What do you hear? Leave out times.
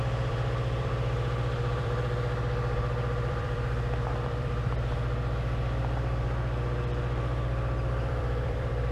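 An engine idling steadily with a deep, even hum.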